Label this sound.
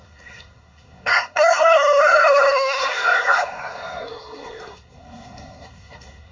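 rooster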